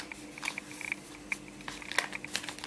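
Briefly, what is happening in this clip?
A folded sheet of paper being handled and pulled open into an origami boat.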